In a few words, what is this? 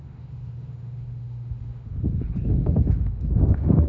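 ambient noise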